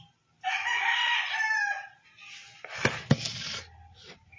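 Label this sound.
rooster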